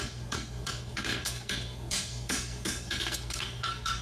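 Farrier's hammer striking a horseshoe on the anvil to bend the toe, a fast run of about three to four blows a second, with the anvil ringing on the later blows.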